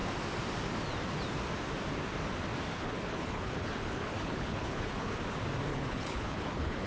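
A rocky mountain river rushing over stones: a steady, even rush of noise.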